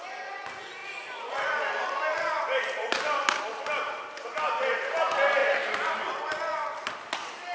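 Basketball bouncing on a gym floor, a few sharp bounces from about three seconds in, amid indistinct shouting and chatter of players and spectators in a large, echoing gymnasium.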